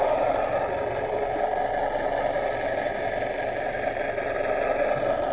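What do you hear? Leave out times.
Boat motor running steadily, heard underwater through a submerged camera housing, with a few sharp knocks.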